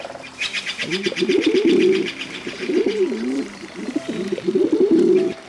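Pigeon cooing in three low, rolling phrases. During the first phrase, a fast high-pitched ticking runs behind the cooing for about two seconds.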